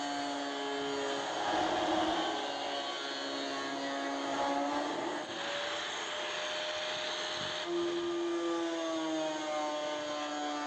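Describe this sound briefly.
Handheld angle grinder with a thin cut-off disc running and cutting through steel sheet. Its motor whine sags in pitch as the disc bites into the metal and jumps back up a few times, over the hiss of the disc grinding the steel.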